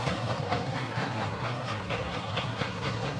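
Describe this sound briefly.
Heritage train with diesel locomotive 4501 leading steam locomotive 3801 running past and away, a steady rumble with a fast, regular beat that slowly fades.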